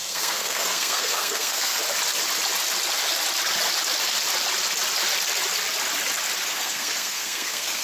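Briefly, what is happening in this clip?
A small woodland stream trickling and splashing over rocks.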